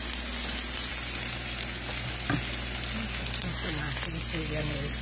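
Small shrimp frying in hot oil in a pan: a steady sizzle with frequent small pops and crackles.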